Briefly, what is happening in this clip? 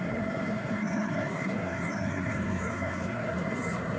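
Steady mechanical hum from dock operations, made of several unchanging tones.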